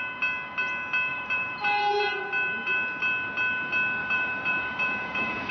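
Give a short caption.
Level crossing warning bells ringing in a steady repeating pulse, while an electric suburban passenger train crosses.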